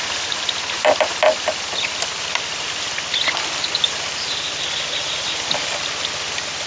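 Three quick, sharp knocks about a second in, followed by a few fainter ticks, over a quiet background with a faint low steady hum.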